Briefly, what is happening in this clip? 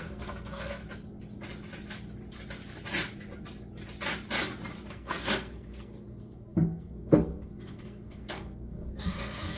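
A few scattered clicks and knocks.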